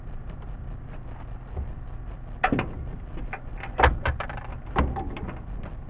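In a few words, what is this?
boat gear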